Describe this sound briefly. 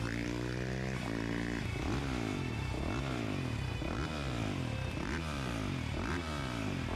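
Suzuki RM-Z450's single-cylinder four-stroke engine with an Akrapovič exhaust, first holding a steady note.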